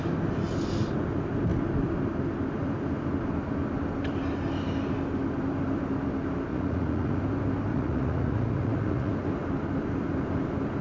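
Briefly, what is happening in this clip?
Steady engine and road noise of a moving vehicle.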